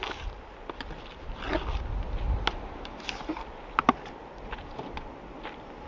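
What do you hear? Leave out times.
Outdoor ambience.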